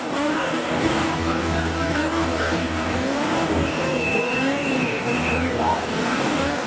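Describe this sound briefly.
Legends race cars doing donuts, their Yamaha motorcycle engines revving up and down over and over, with tyre squeal as the rear tyres spin.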